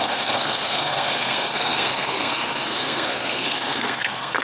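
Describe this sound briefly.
Electric Blade SR RC helicopter in flight.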